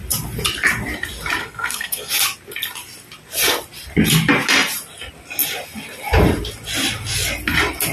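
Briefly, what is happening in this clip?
Two people eating puffed rice (muri) with their hands: irregular crunching and crackling as mouthfuls are chewed and fingers scoop and mix the dry puffed rice on plates.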